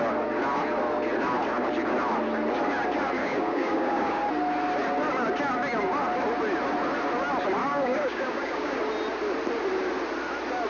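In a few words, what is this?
CB radio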